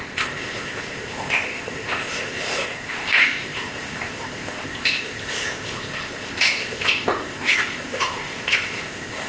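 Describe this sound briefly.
Two people eating jollof rice with their hands: scattered short mouth smacks and clicks of fingers and food against plates.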